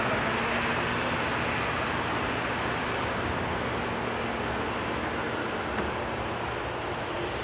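Twin Rolls-Royce Trent XWB engines of an Airbus A350-900 at takeoff thrust, a steady jet roar heard from behind as the airliner lifts off and climbs away. The roar fades gradually, losing some of its hiss after a few seconds.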